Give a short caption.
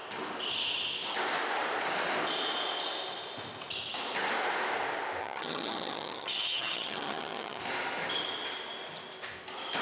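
Squash rally.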